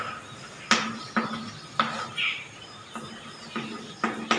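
Chalk tapping and scratching on a blackboard as words are written: about a dozen short, faint clicks, irregularly spaced.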